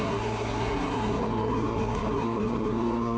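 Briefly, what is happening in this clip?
Tuned 125cc motorcycle engine with a modified intake and exhaust, ridden under way.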